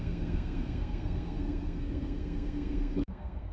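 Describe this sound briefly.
Berlin S-Bahn electric train running, heard from inside the carriage.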